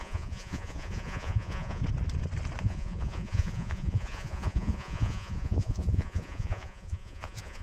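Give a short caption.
Wind buffeting the microphone as a mountain bike rides down a rough trail, with the rattle and knocks of the bike over roots and rocks.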